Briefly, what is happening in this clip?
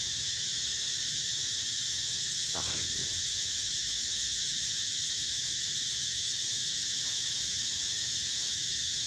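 A loud, steady chorus of insects drones without a break.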